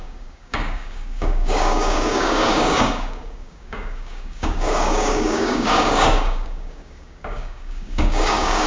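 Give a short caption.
A metal bench plane, its sole waxed with paraffin, cutting shavings from a board in a run of about six long push strokes.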